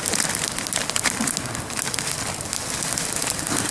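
Small campfire of dry twigs and branches crackling, with sharp, irregular pops.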